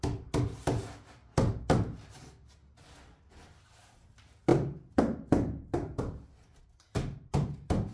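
Hollow wooden knocks and thumps in quick runs of three to five, a few a second, as a man shifts and works on top of a wooden workbench. A brief hiss comes about seven and a half seconds in.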